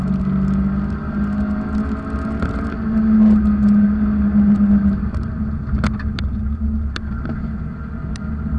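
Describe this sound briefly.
Mazda MX-5 NC's 2.0-litre four-cylinder engine, fitted with sports cams and a cold-air intake, heard from inside the open cabin while being driven hard on track: the engine note rises repeatedly under acceleration and falls back at gear changes and lifts. Occasional sharp ticks are heard over it.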